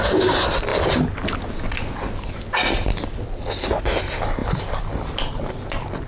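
A person chewing and biting food, with wet mouth smacks and scattered sharp clicks.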